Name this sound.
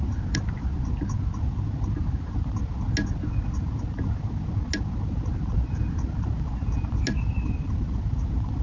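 clicks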